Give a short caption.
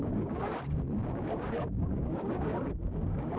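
Loud, heavily distorted, effect-processed audio.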